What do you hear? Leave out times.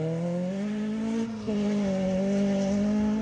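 Off-road racing buggy's engine accelerating away hard.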